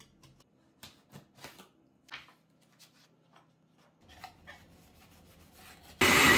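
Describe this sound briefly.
A knife scoring through the tape of a cardboard box, with light scrapes and handling clicks.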